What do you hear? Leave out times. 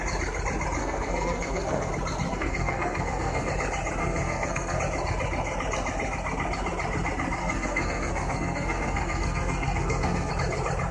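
An engine running steadily at idle.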